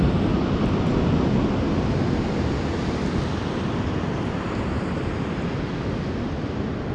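Steady rushing noise with no distinct events, heaviest in the low range and easing off slightly about two seconds in.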